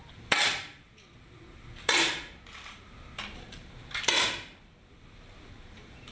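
10 m air rifles firing single competition shots from different firing points: three sharp pops, roughly a second and a half to two seconds apart, each with a short echo.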